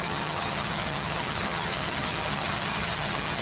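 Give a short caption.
Costa wide-belt sanding machine running: a steady, loud rushing noise of its motors, belts and air, with a faint steady hum on top.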